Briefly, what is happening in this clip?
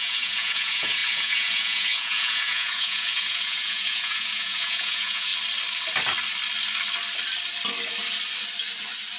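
Tomatoes and green chillies sizzling as they fry in hot oil with browned onions in an aluminium degh. A metal spatula stirring them clunks against the pot a few times.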